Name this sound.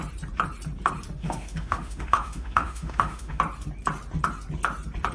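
dog licking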